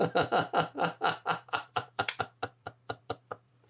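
A man laughing hard: a long run of short laughs, about five a second, growing fainter and trailing off near the end.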